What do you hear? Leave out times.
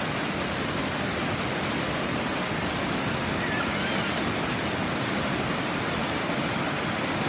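Water rushing over a partly ice-covered river waterfall, a loud steady rush.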